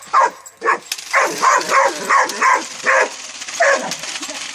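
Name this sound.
dog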